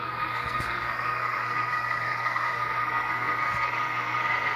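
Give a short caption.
SoundTraxx DCC sound decoder in an HO-scale BNSF diesel locomotive playing a steady diesel engine sound through its small onboard speaker, with a thin steady whine. It gets gradually louder as the locomotive rolls past.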